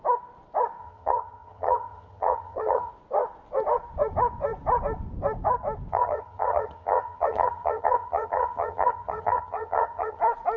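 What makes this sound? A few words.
dog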